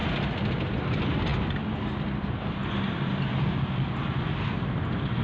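Engine and road noise heard from inside a moving vehicle's cabin: a steady low drone.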